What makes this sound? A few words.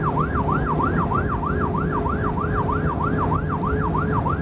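siren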